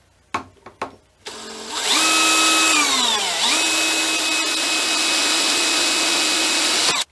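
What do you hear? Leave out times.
Cordless drill with a twist bit drilling into aluminium plate. A few short bursts of the motor.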